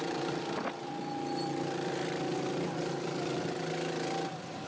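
Go-kart's small engine running steadily under way, with a single click about a second in, and easing off slightly near the end.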